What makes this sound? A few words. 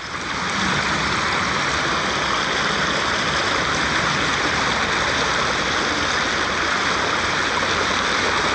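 flowing water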